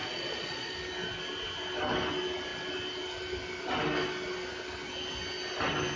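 CNC wood router running with a steady spindle whine, rising into a louder, rougher surge about every two seconds as the tool works into the board. A brief sharp high-pitched burst comes near the end.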